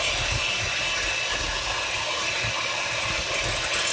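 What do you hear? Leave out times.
Electric hand mixer running steadily, its beaters whipping egg whites into foam in a glass bowl.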